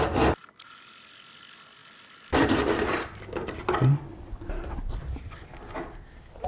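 Hand saw cutting a door frame to length in a plastic mitre box: a run of irregular back-and-forth sawing strokes.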